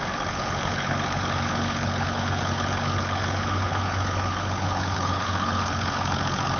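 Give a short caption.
New Holland 480 tractor's three-cylinder diesel engine running steadily.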